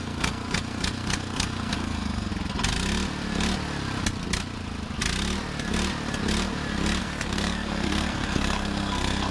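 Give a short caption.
Gas-powered two-man earth auger's engine running steadily under load as the auger bores a post hole in the ground.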